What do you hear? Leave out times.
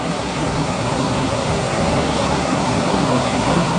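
Steady rushing of water flowing at a dam.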